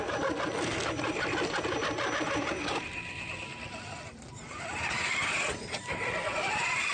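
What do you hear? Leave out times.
Scale RC rock crawler's electric motor and gear train whirring as it climbs over rock, in spells of throttle.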